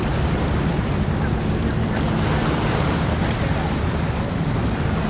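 Seaside ambience: steady wind on the microphone over water washing against a rocky shore, swelling slightly in the middle.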